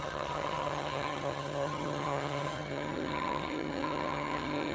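Bench polishing motor running with a drill bit in its chuck, boring strap holes through a rubber flip-flop sole: a steady motor hum with a rough hissing scrape from the bit cutting the rubber, which stops about three seconds in while the motor keeps running.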